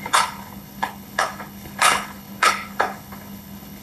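Littlest Pet Shop blister-card packaging handled and worked open: about six sharp crinkles and snaps of plastic and card spread over three seconds.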